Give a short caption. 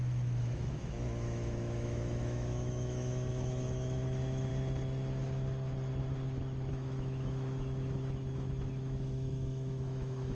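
Kawasaki Z900RS's 948 cc inline-four engine running steadily while riding, over a steady rush of wind.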